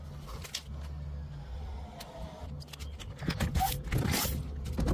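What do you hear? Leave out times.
Mityvac hand pump pushing transmission fluid slowly through a hose into a CVT fill hole.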